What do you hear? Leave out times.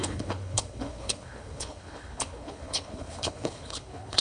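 Close-miked chewing and mouth sounds of a person eating rice and chicken curry by hand, with many short sharp smacks and clicks. A steady low hum runs underneath.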